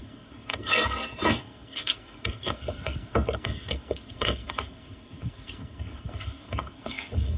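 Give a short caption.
A Moluccan cockatoo working at shredded sugarcane and a squash rind with its beak and feet on a counter: irregular clicks, knocks and rasping scrapes.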